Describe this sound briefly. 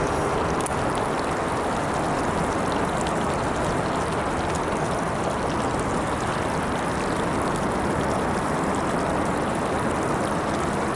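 Steady rushing noise of moving water at the shore.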